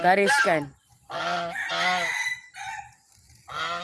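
Domestic goose honking: several short honks spaced irregularly, two close together about halfway in and another near the end.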